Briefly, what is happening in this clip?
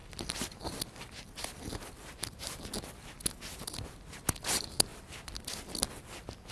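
Footsteps of a person walking on a paved sidewalk, an irregular run of short steps and scuffs.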